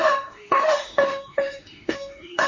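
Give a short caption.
A metal spoon scrapes and knocks thick masala paste out of a stainless-steel mixer-grinder jar.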